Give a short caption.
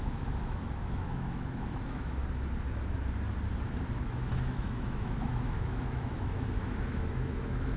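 Steady low rumble of outdoor city noise, like traffic.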